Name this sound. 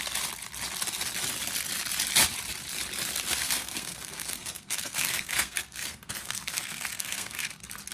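plastic wrap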